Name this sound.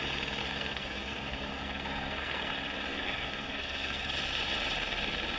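motorcycle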